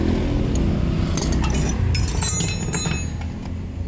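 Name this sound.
vehicle engine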